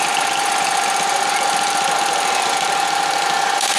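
Garden tractor engine idling steadily, with a constant high whine over the running. A short, harsh burst of noise comes near the end.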